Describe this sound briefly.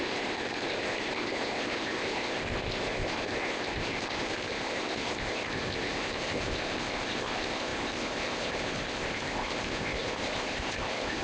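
Steady rush of running water, with a few faint sharp clicks scattered through it.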